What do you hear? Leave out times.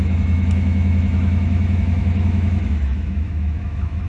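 Carbureted hot rod engine idling steadily while it is being tuned; the owner suspects the ignition timing is off.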